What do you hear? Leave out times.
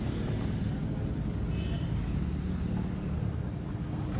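JCB 3DX backhoe loader's diesel engine running steadily under load as the machine digs earth and swings its bucket.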